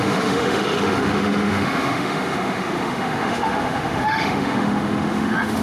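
A steady, loud rumbling background noise, with a few short high-pitched voice sounds about halfway through and again near the end.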